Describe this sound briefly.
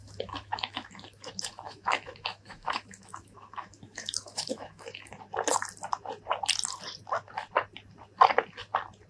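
Close-miked eating sounds: wet chewing of bites of soft green eggplant in chili paste and mouthfuls of rice, with frequent clicks from the mouth and lips.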